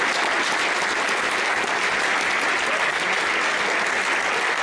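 An audience applauding: many hands clapping at a steady level.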